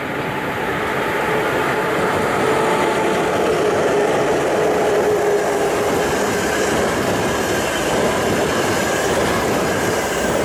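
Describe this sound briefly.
ChS7 electric locomotive and its passenger coaches passing at speed.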